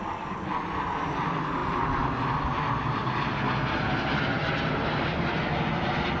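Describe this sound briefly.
Aircraft flying overhead: a loud rushing engine noise that grows steadily louder through the clip.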